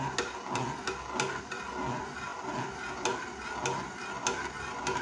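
A spoon stirring hot water in a pot into a whirlpool for poaching eggs, with irregular clicks as it knocks against the side, over a steady hiss.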